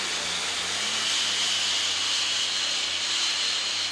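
Super stock pulling tractor's turbocharged diesel engine running flat out as it drags a weight-transfer sled down the track: a loud, steady roar with a high whine over it.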